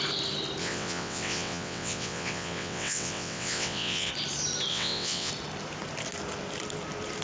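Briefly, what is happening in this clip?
Cats chewing raw fish, with many short wet clicks and crunches, while small birds chirp a few times in the background.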